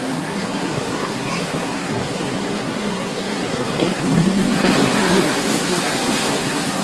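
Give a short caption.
Water rushing steadily down the concrete channels of a fairground flume ride and churning in its splash pool.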